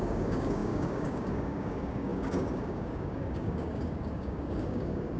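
Steady city street noise, mostly a low traffic rumble, with a few faint ticks.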